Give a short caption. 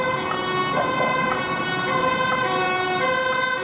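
Dutch fire engine's two-tone siren, alternating steadily between two pitches, growing louder as the aerial ladder truck approaches.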